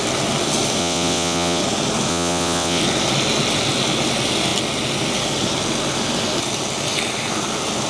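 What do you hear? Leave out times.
Thinly sliced beef brisket sizzling steadily on a hot stone grill pan as the raw slices are laid on.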